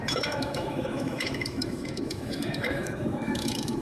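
A few sharp metallic clinks as a large socket and wrench are fitted onto the wheel-bearing lock nut of a semi truck's drive wheel hub, over steady background noise.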